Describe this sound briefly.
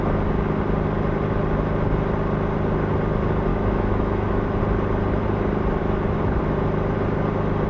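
Motorcycle engine running at a steady cruise of about 80 km/h in a road tunnel, holding an even pitch, over a constant rush of wind and road noise.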